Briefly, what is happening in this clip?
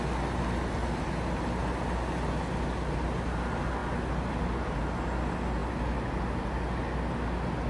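Diesel semi-truck engines running steadily, with a low engine hum underneath.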